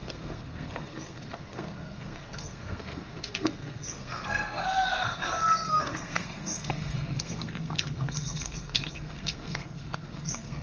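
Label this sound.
animal call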